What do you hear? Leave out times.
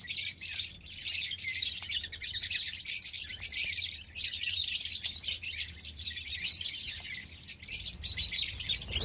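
A flock of lovebirds chirping and chattering continuously: a dense, high-pitched twittering of many birds at once, with no pauses.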